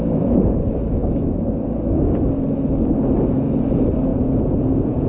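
Motorboat under way: its engine running as a steady low rumble with a faint hum, mixed with wind buffeting the microphone and rushing water.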